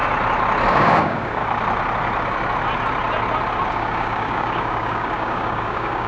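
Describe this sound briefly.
Steady, loud vehicle engine noise at a roadside.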